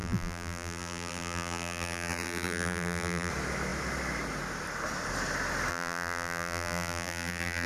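A car approaching and passing close along an asphalt road. Its tyre noise and steady engine hum swell to the loudest point about seven seconds in.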